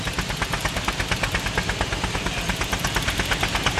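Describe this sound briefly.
Antique steam traction engine working under load pulling a gang plow, its exhaust chuffing in a rapid, steady beat.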